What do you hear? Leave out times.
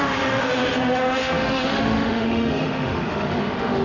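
Super GT race cars passing one after another at racing speed, their engines running hard without a break.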